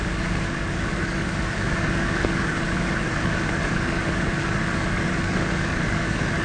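Steady hiss and hum of an old film soundtrack with no narration, broken by a few faint clicks.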